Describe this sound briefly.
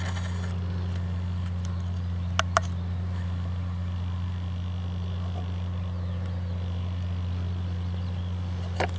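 New Holland T8050 tractor's diesel engine droning steadily under load while it pulls a cultivator through the soil, heard from a distance.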